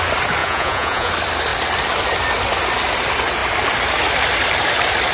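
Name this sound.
rushing noise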